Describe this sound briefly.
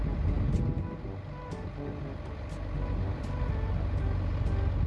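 Scania 93 truck's diesel engine running steadily while driving its loader crane, which is holding a portable cabin, with a deep, even hum.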